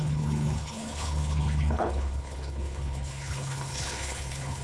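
Gram-flour fritters sizzling in hot refined oil in a kadai, the hiss thickening from about three seconds in, with a short knock about two seconds in. A steady low hum runs underneath.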